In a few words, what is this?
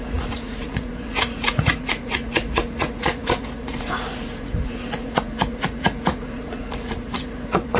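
sponge dauber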